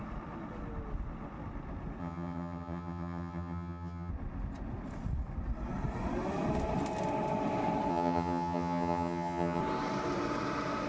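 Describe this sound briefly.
Borewell drilling rig's engine running steadily.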